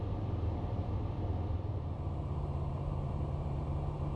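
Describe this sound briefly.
Bristell light aircraft's piston engine and propeller heard from inside the cockpit, running steadily.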